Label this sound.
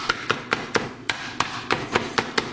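spatula on pan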